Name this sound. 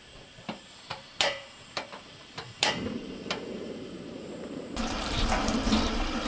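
water tap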